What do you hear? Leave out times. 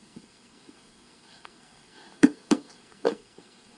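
Plastic shape-sorter pieces knocking and clicking against the hard plastic lid of a shape-sorter jar as a baby handles them and pushes them at the slots.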